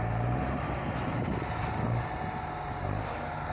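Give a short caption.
Diesel tractor engine running close by as the tractor drives over the silage, swelling louder and easing off.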